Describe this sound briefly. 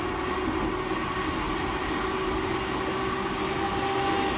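Kotoden retro electric car 120 running, heard from inside the car with its windows open.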